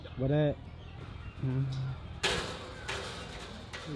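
Magpie goose honking twice: a short call that rises and falls in pitch, then a shorter flat one. About two and a half seconds in comes a sudden half-second burst of rushing noise.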